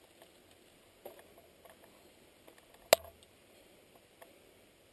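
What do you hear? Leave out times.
Bicycle rolling over a gravel road: tyres on loose gravel and the bike rattling in an irregular patter of small clicks and knocks.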